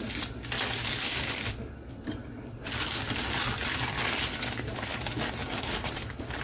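Plastic bag crinkling and rustling in irregular bursts as a bag of powdered sugar is handled and opened, with a short lull about two seconds in.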